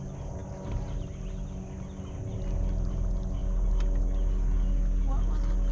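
Steady hum of a bass boat's electric trolling motor, with a low rumble that swells about halfway through and holds.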